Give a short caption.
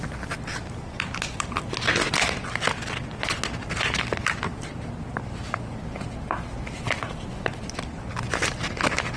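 A calico cat chewing and crunching food off the ground: irregular crisp crunches and clicks, with a few louder snaps.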